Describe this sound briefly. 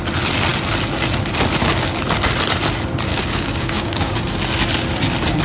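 Clear plastic zip-top bag crinkling and crackling continuously as it is squeezed and tossed by hand to coat sliced beef in cornstarch.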